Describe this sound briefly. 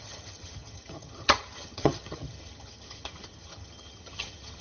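Bubble wrap being handled and unwrapped: light rustling with scattered sharp crackles and clicks.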